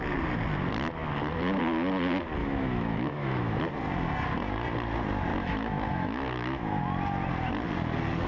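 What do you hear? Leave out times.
A 450cc four-stroke motocross bike's engine, heard from the rider's helmet, revving up hard and dropping back again and again as the throttle is opened and closed through the corners and jumps of a dirt track.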